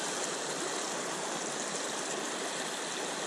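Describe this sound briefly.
Shallow river rapids rushing over rocks, a steady, even wash of water.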